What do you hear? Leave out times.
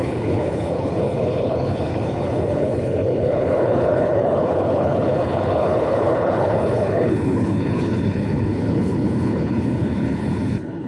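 Propane burner of a FASTTOBUY 6 kg melting furnace running lit, with the regulator barely open: a loud, steady rush of burning gas.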